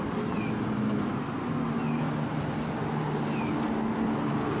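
Road traffic: engines humming steadily under a constant hiss, with a short falling chirp repeating about every second and a half.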